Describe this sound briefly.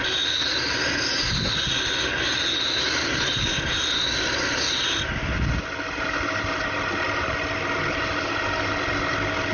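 Wood lathe running with a steady hum while a hand-held turning tool scrapes and cuts a spinning wooden piece.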